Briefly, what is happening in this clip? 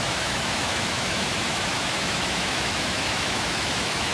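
Waterfall's steady rushing of falling water.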